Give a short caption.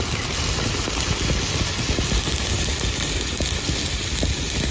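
Steak, mushrooms and asparagus sizzling on a hot slate over an open wood fire, with the fire crackling underneath.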